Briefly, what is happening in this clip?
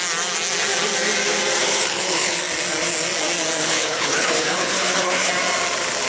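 Several small winged sprint cars racing at once, their engines revving up and down in pitch as they run through the turns and down the straights, the sounds of different cars overlapping.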